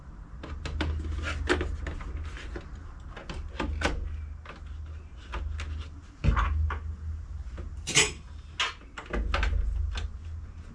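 Hard parts of a PlayStation 5 being handled during reassembly: scattered clicks and knocks, the loudest about three quarters of the way through, over a low rumble.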